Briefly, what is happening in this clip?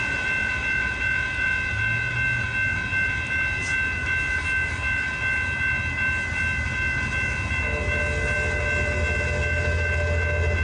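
A grade-crossing warning bell rings steadily as an approaching Amtrak passenger train's locomotive rumble grows louder.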